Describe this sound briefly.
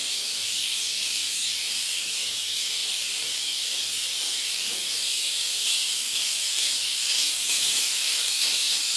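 Water pouring steadily from a rectangular chrome tap into a clear acrylic sink basin, a continuous splashing hiss.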